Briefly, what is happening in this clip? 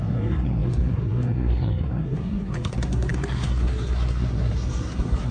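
Fishing boat's engine running steadily with a low drone, with wind and water noise over it. A few faint, short high chirps come now and then, and bursts of light clicking come late on.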